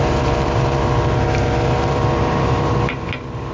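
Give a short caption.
Kitchen ventilation fan running loudly with a steady hum and whir of fan wind.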